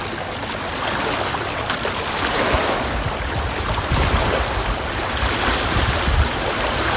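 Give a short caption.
Small lake waves lapping and splashing against a rocky shoreline, swelling and easing in irregular surges.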